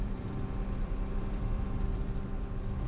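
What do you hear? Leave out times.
Old John Deere tractor's engine running steadily as the tractor is driven along, heard from inside its cab.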